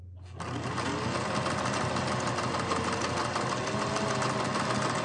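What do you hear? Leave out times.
Singer 403A sewing machine stitching a half-circle fashion-disc pattern through fabric.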